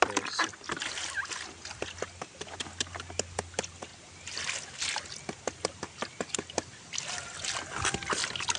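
Gourami fry splashing in a tub of water and flicking against a perforated plastic sorting basket: small splashes and drips with many short sharp ticks.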